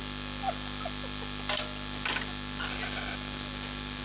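Steady electrical hum and a high whine, with a sharp click a little under two seconds in and a fainter click about half a second later.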